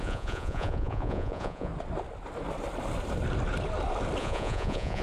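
Wind buffeting the microphone, with water splashing against the hull as a hooked fish thrashes at the surface beside the boat.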